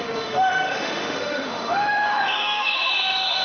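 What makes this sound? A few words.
basketball game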